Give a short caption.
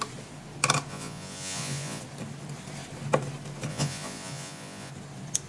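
Irregular light clicks and taps of a screwdriver working screws out of a plastic machine housing, about eight in all, over a faint steady low hum.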